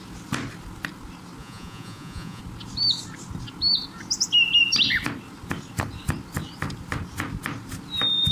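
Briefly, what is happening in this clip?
Small birds chirping and calling on and off, in short high phrases.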